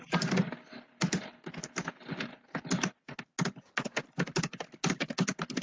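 Typing on a computer keyboard: a run of quick, irregular key clicks, picked up through a video-call microphone.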